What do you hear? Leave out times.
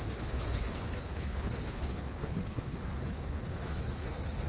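Wind buffeting the microphone on the open deck of a ship under way, over a steady low rumble and the wash of its wake.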